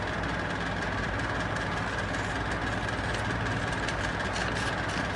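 A steady mechanical hum with a thin high whine, and a few faint snips of scissors cutting paper.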